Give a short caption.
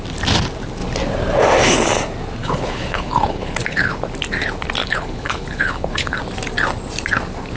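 Close-up sounds of a child biting and chewing a Pigcone ice-cream cone with a crunchy chocolate-crumb topping: small wet mouth clicks and crunches all the way through.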